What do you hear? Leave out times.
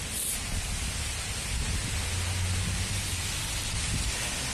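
Wind buffeting a handheld phone's microphone outdoors, a low rumbling noise with no voices.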